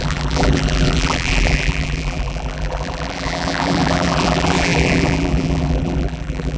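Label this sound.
jeep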